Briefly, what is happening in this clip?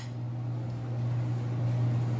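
A metal spoon clinking and scraping against a plate and an aluminium frying pan as chopped garlic is tipped in and stirred.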